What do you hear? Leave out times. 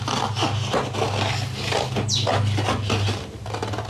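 Scissors snipping irregularly through patterned scrapbook paper, fussy cutting around a printed flower, with the sheet rustling as it is turned.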